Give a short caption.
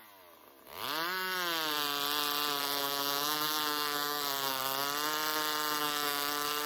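Husqvarna 266 XP two-stroke chainsaw blipped a few times at idle.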